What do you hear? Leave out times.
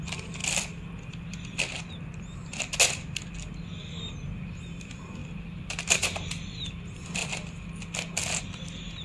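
A plastic 9×9 Rubik's cube being turned by hand.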